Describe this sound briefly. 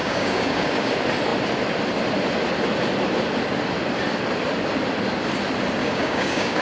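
A freight train hauled by EMD diesel locomotives passing, its engine and rail noise growing louder as it approaches.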